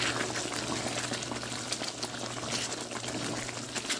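Chicken karahi's tomato gravy simmering in the pan, with a steady patter of small bubbling pops and a silicone spatula stirring through it, over a steady low hum.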